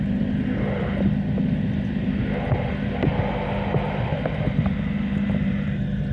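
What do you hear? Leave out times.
Steady low hum with running water, as from a fish-rearing tank's pump and water circulation, with scattered faint clicks.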